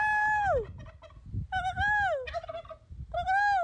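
Domestic turkey tom gobbling: three loud calls, each held and then falling off in pitch, about a second and a half apart.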